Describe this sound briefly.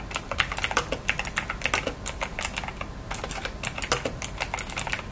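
Typing on a computer keyboard: quick runs of keystroke clicks entering a search query.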